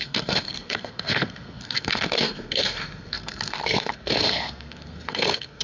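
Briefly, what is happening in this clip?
Repeated short crunching sounds coming in irregular clusters, with brief pauses between them.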